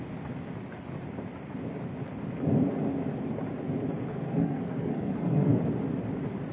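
Thunder rumbling over steady rain, swelling up about two and a half seconds in and rolling on in several peaks.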